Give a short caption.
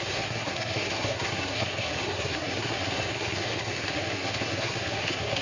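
A band sawmill running steadily, its blade cutting lengthwise through a large log: a constant, unbroken machine drone with a hiss of sawing over it.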